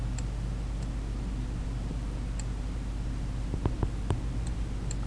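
Computer mouse clicking a few times, with a quick cluster of sharper clicks about four seconds in and scattered faint ticks, over a steady low electrical hum.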